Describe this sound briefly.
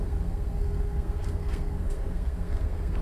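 Class 205 'Thumper' diesel-electric multiple unit on the move, heard from inside its cab. Its English Electric four-cylinder diesel engine gives a loud, steady drone with a low hum, and there are scattered light clicks and rattles.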